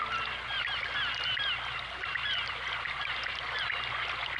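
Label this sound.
birds, waterfall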